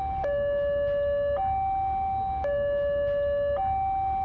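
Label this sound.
siren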